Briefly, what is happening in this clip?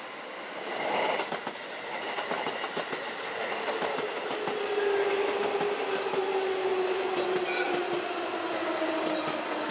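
JR 211 series electric multiple unit, a long Chuo Line set, running past on the track.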